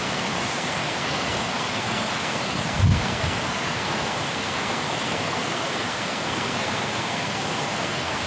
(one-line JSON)
{"title": "Castle Park, High Street, Colchester, Colchester, Essex, UK - Colchester Weir", "date": "2014-01-15", "description": "Weir Recording in Colchester, slightly windy on a friday about 3 o clock.", "latitude": "51.89", "longitude": "0.90", "altitude": "9", "timezone": "Europe/London"}